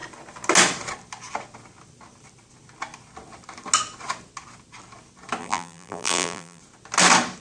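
Plastic snap-fit tabs on an HP Officejet 100 mobile printer's housing being pried with a flat-blade screwdriver: scattered small ticks and scrapes, with sharp plastic snaps as the tabs let go, the loudest about half a second in and again about seven seconds in.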